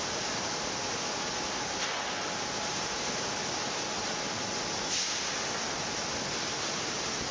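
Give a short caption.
Magnesium wire treatment station at work: a loud, steady rushing noise as magnesium wire is fed into a ladle of molten iron to make ductile iron.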